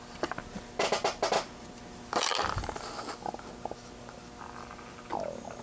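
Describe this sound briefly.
Small metal hardware clicking and rattling in a plastic parts tray as fingers pick through it: scattered sharp clicks.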